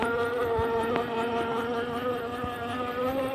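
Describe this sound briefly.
Traxxas TRX-4 Sport RC crawler's electric motor and gearbox whining as it crawls, the pitch changing with the throttle.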